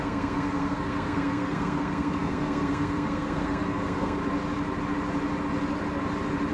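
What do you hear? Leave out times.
Plastic-can blow-moulding machinery running with a steady, loud drone and a constant hum, unchanging throughout, with a few faint knocks from handling.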